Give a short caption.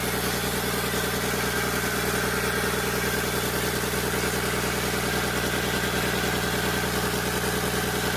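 A freshly overhauled Komatsu PC200 excavator's turbocharged diesel engine, on its first test run.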